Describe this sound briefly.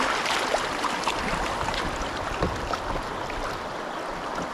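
Steady rush and splash of river water past an open canoe running a small grade one rapid, with paddle strokes in the water and a few sharp knocks.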